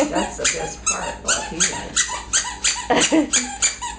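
A plush squeaky dog toy squeaking over and over as a small dog chews it, several short squeaks a second.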